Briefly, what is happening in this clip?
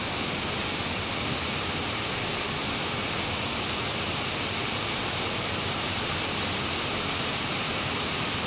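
Steady rain falling on a flooded court with standing water, an even hiss with no single drops or other events standing out.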